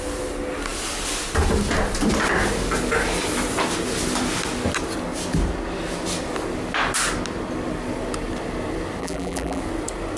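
A unit-bathroom door being opened and walked through: a cluster of clicks and knocks about one and a half to two and a half seconds in, a low thud near the middle and a brief scrape a little after, over a faint steady hum.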